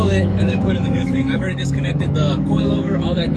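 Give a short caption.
A car engine running steadily.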